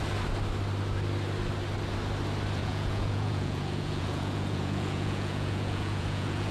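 A steady low engine hum over the constant wash of breaking surf and wind on the microphone; the hum cuts off suddenly near the end.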